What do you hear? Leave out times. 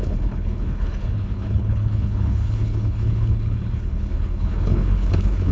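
Land Rover 90 driving slowly along a rutted muddy track, heard from inside the cab: a steady low engine drone that swells and eases with the throttle. Scattered rattles and clicks come from the bodywork and loose items as it goes over the ruts.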